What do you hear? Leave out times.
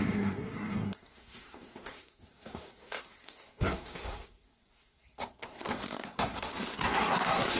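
Plastic wrapping crinkling and rustling, with cardboard and wooden parts knocking, as flat-pack furniture pieces are unpacked from their box; irregular handling noises come and go throughout.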